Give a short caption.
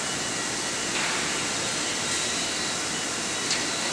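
Steady rushing noise of factory machinery around a steel coil slitting line.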